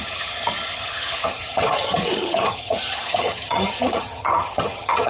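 Marinated boneless chicken pieces sizzling in hot butter in a nonstick wok, with a wooden spatula scraping and knocking against the pan as they are stirred. A sharp knock about three and a half seconds in is the loudest.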